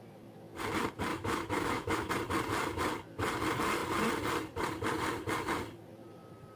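Spice paste of chillies, shallots, garlic, ginger, turmeric and tomato being ground by hand with a mortar and pestle: a fast run of grinding strokes that starts about a second in, breaks off briefly partway, and stops about six seconds in.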